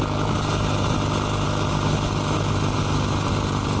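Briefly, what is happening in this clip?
Kawasaki W800 CAFE's air-cooled vertical-twin engine with a 360° crank, running on the road at a steady cruise, its exhaust pulsing evenly, with wind and tyre noise underneath.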